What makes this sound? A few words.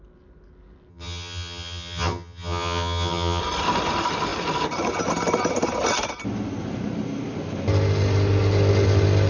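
power drill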